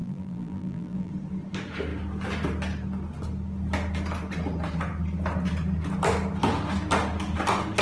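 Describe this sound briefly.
Two kittens playing on a tile floor with a cardboard box.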